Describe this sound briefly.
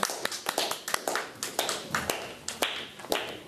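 A small group clapping by hand.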